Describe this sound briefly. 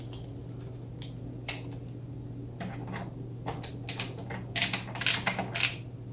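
Small irregular clicks and ticks of a T20 driver backing a bolt out of a OneWheel Pint's rail and the bolt being handled.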